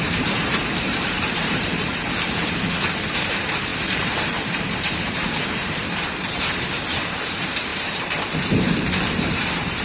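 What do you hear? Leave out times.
Rain falling steadily in a thunderstorm.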